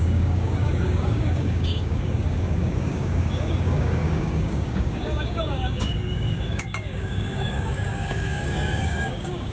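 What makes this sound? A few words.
spoon and bowl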